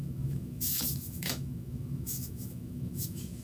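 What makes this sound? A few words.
trading cards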